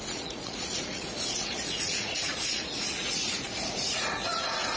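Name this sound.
chicken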